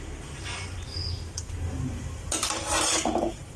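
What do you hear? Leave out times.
A metal spatula scraping and knocking against a steel wok of stir-fried clams while sauce is ladled out.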